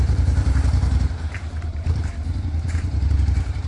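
Honda NC700X motorcycle's parallel-twin engine running at idle, a steady low rumble that eases after about a second and rises again, with a few light clicks.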